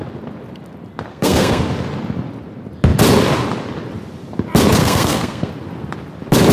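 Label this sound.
fireworks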